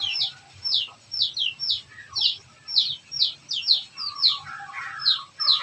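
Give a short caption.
Chickens fighting, a hen against a small rooster.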